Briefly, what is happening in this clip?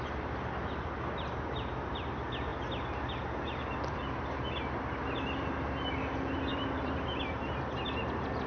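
Songbirds chirping over a steady low background rumble.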